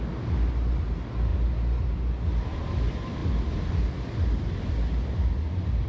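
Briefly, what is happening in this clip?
Wind buffeting the microphone in uneven gusts, over the steady wash of surf breaking on a sandy beach.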